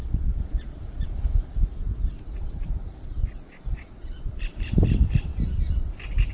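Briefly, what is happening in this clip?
Waterfowl calling.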